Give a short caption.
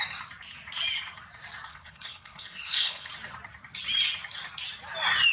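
Newborn macaque giving repeated short, high-pitched squeaks, several sliding down in pitch.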